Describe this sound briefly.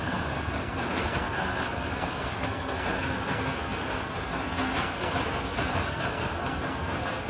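Double-stack container cars of a freight train rolling past close by: a loud, steady rumble of steel wheels on rail.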